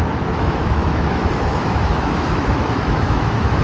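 Steady city street noise: an even hiss of road traffic with a low rumble underneath, with no single event standing out.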